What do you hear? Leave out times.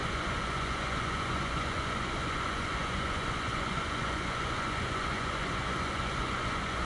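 Shallow rocky stream running over stones, a steady, even hiss of water with no change throughout.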